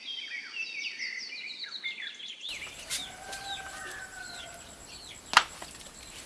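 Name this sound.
birds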